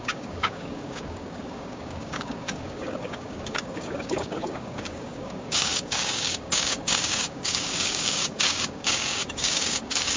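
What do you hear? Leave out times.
Scattered light clicks and metal knocks as steel pieces and clamps are handled on a frame rail.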